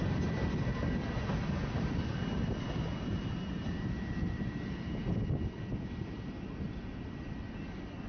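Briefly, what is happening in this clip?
CN freight train's last cars rolling past on the rails.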